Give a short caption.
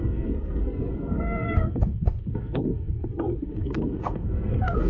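Mountain bike ridden through wet mud in wind and rain.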